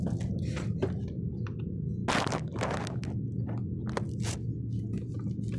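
Crunching and rustling as someone climbs into a truck cab, boots crackling on the paper floor mat, with a few sharp knocks; the loudest comes about two and a half seconds in. A steady low hum runs underneath.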